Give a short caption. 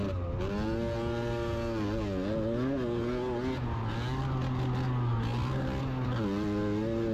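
Tuned Balkan 50 motorcycle's small two-stroke engine running hard under the rider. It repeatedly winds up in pitch and drops back sharply, several times over, as the rider shifts and closes the throttle for the bends.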